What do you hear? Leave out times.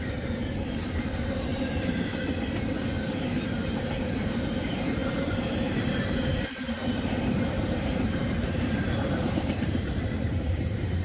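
Double-stack intermodal freight train's well cars rolling past close by: a steady rumble and clatter of steel wheels on the rails, with faint thin high-pitched wheel squeal over it.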